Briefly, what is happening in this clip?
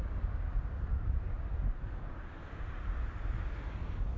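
Three-cylinder Peppercorn A1 Pacific steam locomotive 60163 Tornado approaching while working a train, heard as a steady mix of deep rumble and hiss that swells and fades.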